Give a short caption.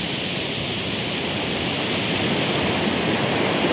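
Ocean waves washing on a shore.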